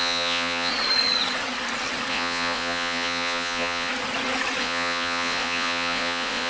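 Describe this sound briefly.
Steady outdoor ambience: an even rushing hiss like running water.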